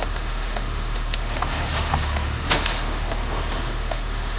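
Peugeot 206 engine running steadily, heard from inside the cabin as a low rumble that swells briefly about two seconds in, with a few sharp clicks over it.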